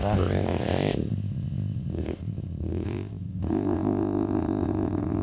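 A 190 cc pit bike's single-cylinder four-stroke engine revving. Its pitch rises and falls in the first second, then comes in a few short throttle blips, and from about three and a half seconds in it runs steadily.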